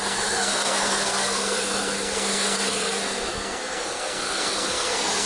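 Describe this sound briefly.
Foam cannon on an electric pressure washer spraying car-wash foam: a loud, steady hiss whose tone shifts up and down, with a steady low hum underneath.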